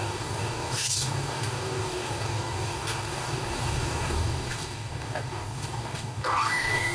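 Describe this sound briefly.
Metal lathe running steadily, spinning a motorcycle cylinder head while a hand-held tool works at the spark-plug hole in its combustion dome.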